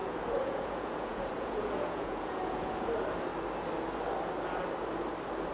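Felt-tip marker scratching faintly on a whiteboard in a run of quick short strokes, hatching marks onto a map drawing.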